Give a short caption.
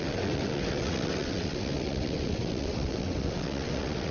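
Gulf of Mexico surf breaking on a sandy beach.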